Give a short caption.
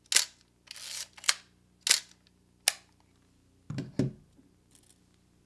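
Fast, continuous typing on a custom 60% mechanical keyboard with lubed Novelkeys Nolives linear switches, an aluminum plate and GMK keycaps.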